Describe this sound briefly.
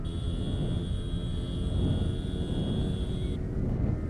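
Yamaha R15 motorcycles' single-cylinder engines running hard at high speed, heard from on board one of the bikes.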